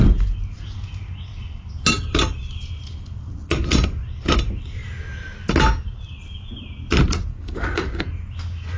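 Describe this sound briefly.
Reloaded plastic shotgun shells being set one by one into a plastic 25-shell holder.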